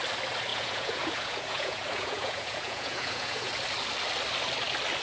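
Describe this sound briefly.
A steady rushing hiss, like running water.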